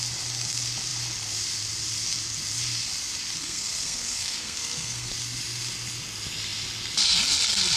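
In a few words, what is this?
frying meat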